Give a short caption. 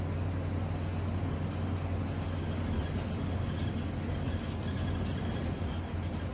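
Scania DC09 five-cylinder inline diesel engine of a rear-engined city bus, heard from inside the cabin, running under load as the bus drives.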